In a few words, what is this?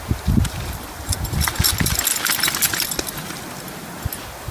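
dog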